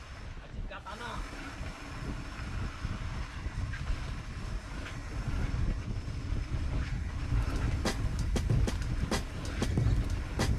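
Mountain bike rolling down a dirt singletrack: a steady low rumble of tyres and wind buffeting the camera microphone, with the chain and frame rattling and clicking over bumps, the knocks growing busier and louder from about halfway.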